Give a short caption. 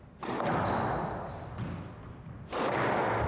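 Squash rally: the ball struck by rackets and smacking off the court walls, several sharp hits each ringing on in the hollow, echoing court. Short high squeaks come and go between the hits.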